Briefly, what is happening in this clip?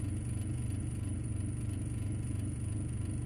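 Steady engine drone with an even, pulsing low rumble, used as the sound of the spaceship's engine as it cruises.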